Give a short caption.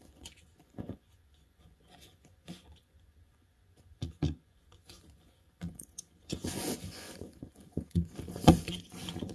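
Irregular clicks, taps and crinkly rustling of a plastic Transformers action figure being handled and posed on a wooden surface.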